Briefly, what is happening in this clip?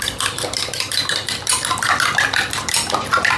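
A raw egg being beaten by hand in a glass bowl.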